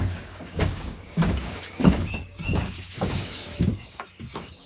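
Footsteps thudding on a hard floor, about one every half second or so, with two short high squeaks about two seconds in.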